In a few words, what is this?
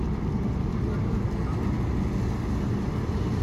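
ferry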